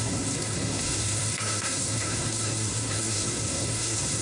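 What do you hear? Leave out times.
Dried sapsap fish frying in a little oil in a nonstick pan, sizzling steadily. A metal spatula clicks and scrapes against the pan now and then as the fish are turned and pressed. A steady low hum runs underneath.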